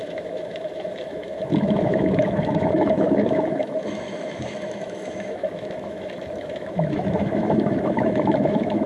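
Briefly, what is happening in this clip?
Scuba diver breathing underwater through a regulator.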